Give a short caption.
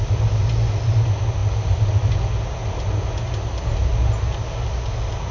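Steady low rumble of a moving passenger train, heard from on board, with a few faint clicks.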